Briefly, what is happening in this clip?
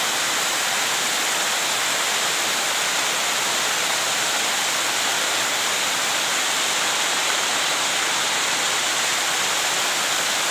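Small waterfall cascading in thin streams down a rocky cliff face: a steady, even rush of falling water.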